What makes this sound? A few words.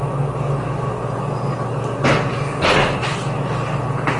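knock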